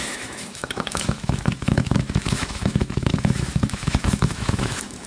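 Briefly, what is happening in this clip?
ASMR hand sounds right at a microphone: fingers rubbing, fluttering and tapping, making a dense stream of fast, crackly clicks and rustles.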